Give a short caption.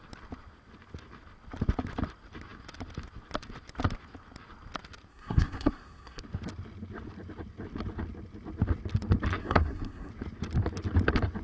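Mountain bike riding a dirt jump track: tyres crunching over loose dirt and gravel, with frequent irregular knocks and rattles from the bike over the bumps.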